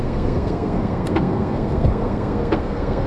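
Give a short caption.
City street noise: a steady low rumble of traffic.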